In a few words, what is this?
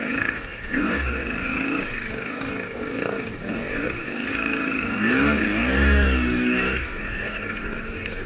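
motorcycle engine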